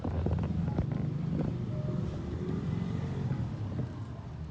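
Street traffic, with a motor vehicle engine running steadily close by and a few short clicks in the first second or so.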